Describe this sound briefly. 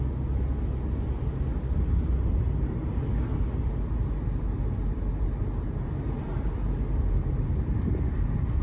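A car driving along a road: a steady low rumble of road and tyre noise.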